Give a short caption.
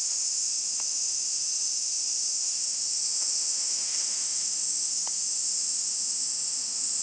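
A steady, high-pitched chorus of insects shrilling without a break, with a few faint clicks.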